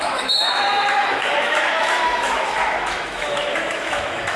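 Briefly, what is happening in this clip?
Echoing gym sounds of live basketball play: players and spectators calling out and shouting, with a basketball being dribbled and occasional knocks on the hardwood floor.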